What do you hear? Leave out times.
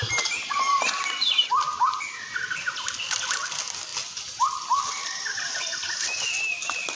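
Birds chirping in the surrounding scrub: many short, quick notes that rise and fall, several overlapping, with close crackling and snapping of leaves and twigs being handled.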